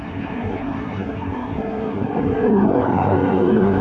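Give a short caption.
Tour bus engine running as the bus pulls out, over passing traffic.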